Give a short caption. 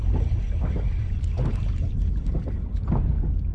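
Wind buffeting the microphone over water lapping against a small fishing boat's hull, a steady low rumble, with scattered sharp clicks and knocks throughout.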